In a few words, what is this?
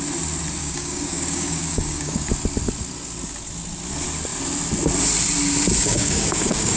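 car engine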